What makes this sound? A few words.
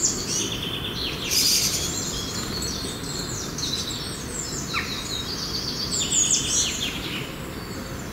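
songbirds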